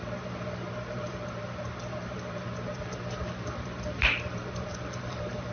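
A small dog's claws ticking on a tile floor as it trots, with one sharp click about three and a half seconds in.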